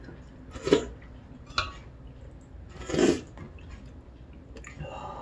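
Chewing udon noodles, with two sharp clicks about one and two seconds in and a longer wet mouth sound around three seconds in.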